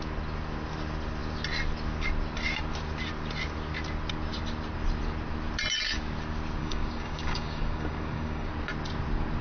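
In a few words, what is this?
cookware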